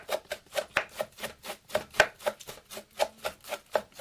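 Knife shredding a head of green cabbage on a wooden board: quick, even slicing strokes, about five a second.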